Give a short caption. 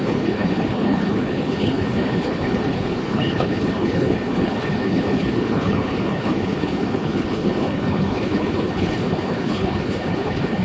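Steady cabin noise inside an Airbus A380 taxiing, a low even rush of engines and air conditioning with a faint steady whine. A few brief high-pitched squeaks come through.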